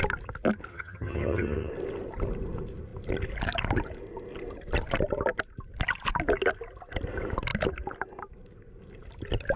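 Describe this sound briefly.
Water gurgling and sloshing as heard from a camera in the water, with many irregular clicks and pops.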